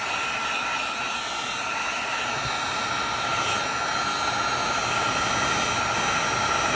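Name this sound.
heat gun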